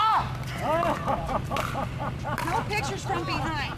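Pickleball paddles striking a plastic ball: three sharp pocks a little under a second apart, as in a rally. Voices talk over them.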